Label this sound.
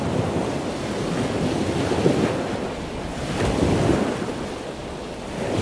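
ocean waves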